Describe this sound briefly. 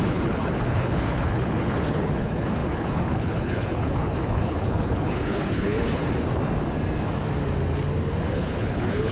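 2016 Polaris RMK 800 mountain snowmobile's two-stroke twin engine, fitted with an aftermarket Bikeman exhaust can, running under way. The engine note rises and falls as the throttle is worked.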